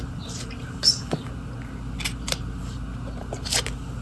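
Oracle cards being handled: a few light clicks and soft slides as a card is lifted off the deck, over a steady low hum.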